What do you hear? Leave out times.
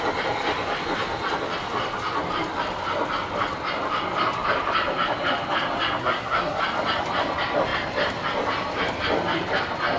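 Tinplate model trains running on metal track.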